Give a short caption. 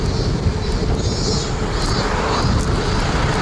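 Street traffic and wind noise heard from a moving bicycle.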